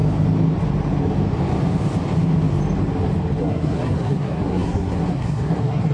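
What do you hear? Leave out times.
Inside a 2011 NABI 40-SFW transit bus under way.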